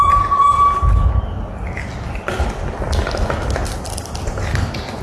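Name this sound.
monkey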